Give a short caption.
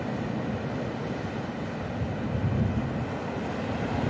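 Surf breaking on a sandy beach, a steady rush of waves.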